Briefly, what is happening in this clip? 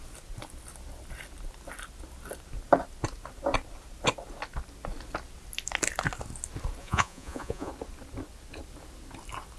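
A person biting and chewing madeleines close to the microphone: irregular crisp clicks and crunches of bites and mouth sounds.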